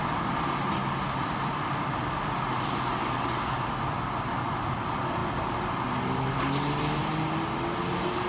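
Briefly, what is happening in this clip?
Cars accelerating hard through a road tunnel, heard from inside a following car: steady engine and road noise.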